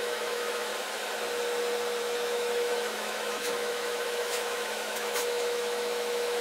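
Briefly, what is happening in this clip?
Steady background hum with a constant tone in it, and a few faint light clicks scattered through.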